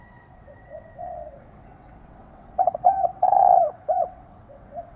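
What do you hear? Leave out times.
Female spotted dove cooing.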